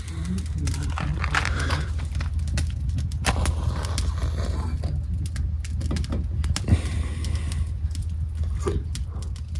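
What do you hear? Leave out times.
Hands handling a metal hurricane oil lantern.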